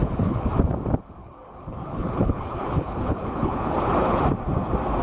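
Jet engines of a Boeing 777-200ER rolling along the runway, their noise growing louder from about two seconds in, with wind buffeting the microphone.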